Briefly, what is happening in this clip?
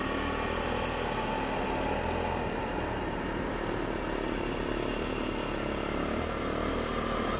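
Irbis Dingo T150 snowmobile's small four-stroke engine running under way, with the track churning through snow.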